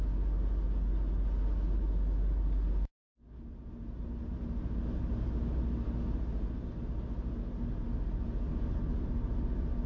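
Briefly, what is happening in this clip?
Steady low rumble of a car driving at road speed, tyre and engine noise.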